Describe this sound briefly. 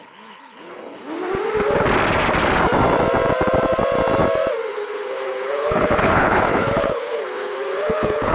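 Racing quadcopter's four brushless motors (Cobra 2205 2300 KV with three-blade 5040 props) whining, the pitch rising and falling as the throttle changes.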